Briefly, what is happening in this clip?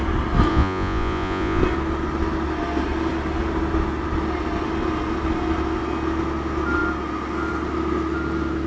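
Komatsu PC130-8 excavator working, its diesel engine and hydraulics running steadily with a constant hum and whine as the bucket digs and lifts out of a watercourse.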